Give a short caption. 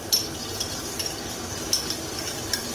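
Beef steak frying in butter in a pan with a steady sizzle. A metal utensil clicks sharply against a container a few times as frozen minced garlic is chipped out.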